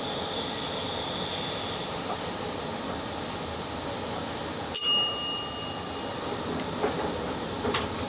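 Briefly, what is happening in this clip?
Cab noise of a VL80 electric locomotive running with a freight train.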